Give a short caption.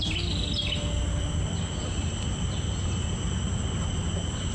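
Birds calling.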